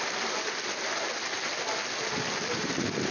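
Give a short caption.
Heavy rain pouring down onto stone paving, wooden tables and trees: a loud, steady hiss.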